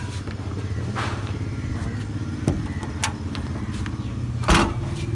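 Vehicle engine idling steadily, with two light clicks and then a loud thump near the end as the hatchback's boot lid is shut.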